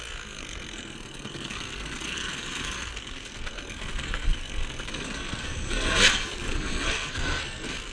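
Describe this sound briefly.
Off-road dirt bike engine revving up and down, its pitch rising and falling over and over.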